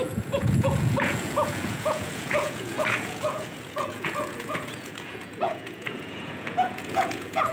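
An animal giving a fast run of short, high yelping calls, about four a second. The calls fade out a little past halfway and return briefly near the end.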